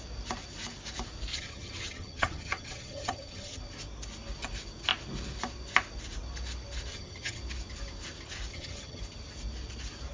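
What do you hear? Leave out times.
Small paintbrush working polish into a carved wooden statue: soft brushing and dabbing with scattered light clicks and taps.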